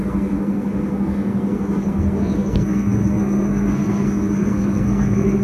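Steady low electrical hum with faint room noise. A high, pulsing trill comes in about one and a half seconds in and keeps on.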